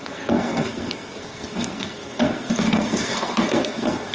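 Trunk carpet liner and its trim being pulled and worked around the trunk lid hinge by hand: a low rustle with a few sharp clicks and knocks, about half a second, two and a half and three and a half seconds in.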